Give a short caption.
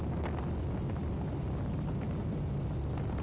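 Cruiser motorcycle engine running steadily at a slow riding pace, loud and low, heard from on the bike itself.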